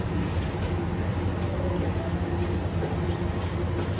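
Steady faint low hum with a light hiss, the background of a stovetop while a pan of milk heats over the burner.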